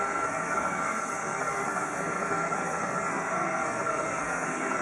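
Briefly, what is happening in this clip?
Boeing 777-200ER's twin jet engines at low taxi power as the airliner rolls past close by: a steady rushing whine with a high tone held throughout.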